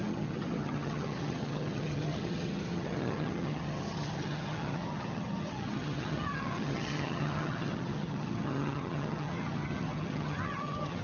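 Several stock-car engines running hard as the cars race around a dirt oval; one engine revs up sharply about two-thirds of the way through.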